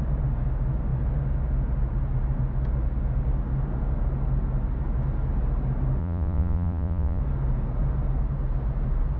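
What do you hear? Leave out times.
Car driving at a steady speed: a steady low engine hum with tyre and road noise, unchanging throughout.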